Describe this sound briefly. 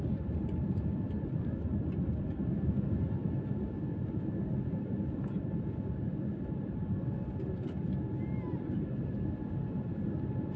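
Airbus A320-family jet airliner's engines at takeoff thrust, heard from inside the passenger cabin: a loud, steady low rumble and rush through the takeoff roll and climb-out.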